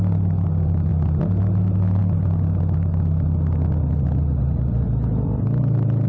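Yamaha MT-07 (FZ-07) 689 cc parallel-twin engine running steadily while riding in traffic, recorded without wind noise. The engine note shifts slightly about one and a half seconds in and again near six seconds.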